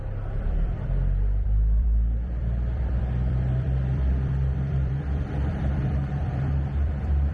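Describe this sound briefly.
KiHa 75 diesel multiple unit pulling out of the platform, its diesel engines under power.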